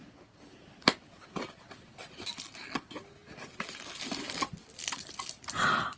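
A small gift box and its packaging being handled and opened: faint scattered rustles and clicks, with one sharp click about a second in and a short crinkle of a plastic wrapper near the end.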